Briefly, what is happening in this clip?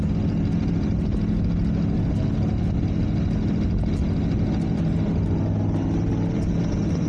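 Boss Hoss V8 motorcycles on the move in a group, their engines running with a steady low rumble.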